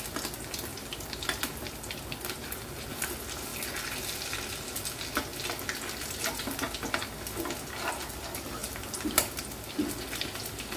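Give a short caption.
Chopped goat-fat batter fritters sizzling and crackling in hot oil in a frying pan.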